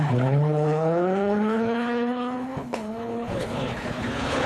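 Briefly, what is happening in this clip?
Rally car engine accelerating hard, its note climbing steadily.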